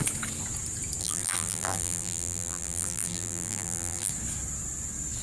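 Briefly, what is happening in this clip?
Leaves being rinsed by hand in a plastic basin of water: faint splashing and dripping, with a few short sharp splashes.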